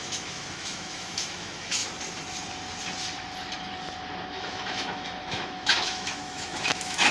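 Steady street traffic noise with a faint steady tone running under it. A few sharp knocks and clatters come in the last two seconds or so.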